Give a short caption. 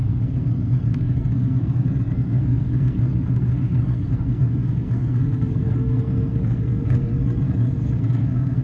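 Steady low drone of an Airbus A330's engines and airflow, heard inside the passenger cabin in flight. It runs loud and unchanging throughout.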